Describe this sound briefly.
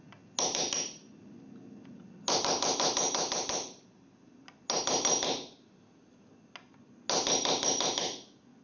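Small hammer tapping a metal punch against a copper sheet, chasing a relief design, in about eight short runs of quick strikes with a high metallic ring, separated by brief pauses.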